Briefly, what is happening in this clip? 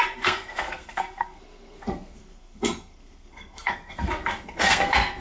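Irregular metallic clinks, knocks and rattles as a tin-can cooler on a copper stand is handled and fitted onto the copper spirit pipe of an alembic still.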